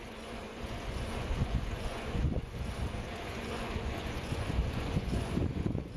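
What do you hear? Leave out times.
Wind buffeting the microphone of a camera on a moving bicycle, in uneven gusts throughout.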